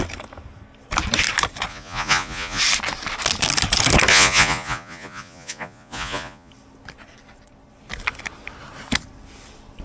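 Thin plastic membrane film layers of a disassembled laptop keyboard being peeled and handled: crinkling and tearing rustles, loudest in the middle, followed by a few light clicks and taps near the end.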